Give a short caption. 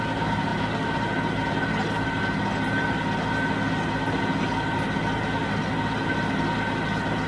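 John Deere 5055D tractor's three-cylinder diesel engine running steadily under load, driving a John Deere 348 square baler. A constant drone with a steady high whine and a few faint knocks.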